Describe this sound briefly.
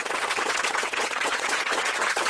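Audience applauding, a dense patter of many hands clapping.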